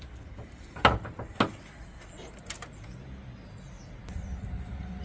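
A van's bonnet being released and lifted open: two sharp metallic clunks about half a second apart, then a low steady rumble near the end.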